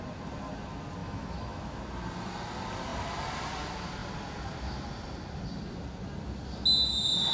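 Referee's whistle blown once for the kick-off, a single short high blast of just under a second near the end, over steady background noise.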